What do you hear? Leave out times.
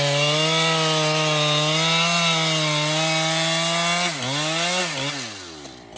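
Husqvarna 395XP two-stroke chainsaw cutting through a thick trembesi (rain tree) log at full throttle, its engine note sagging and recovering as the chain loads up in the wood.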